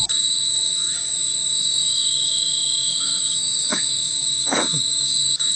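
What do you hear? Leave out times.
Forest insects trilling in a steady, high-pitched chorus, one part of it pulsing in a regular rhythm.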